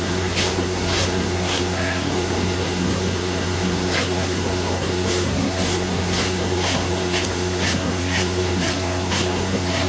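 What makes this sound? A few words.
nail file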